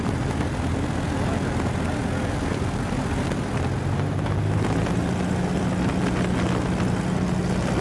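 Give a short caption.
Light high-wing airplane's engine and propeller running in flight, heard from the cabin with the door and window open, so heavy wind noise rushes over the microphone.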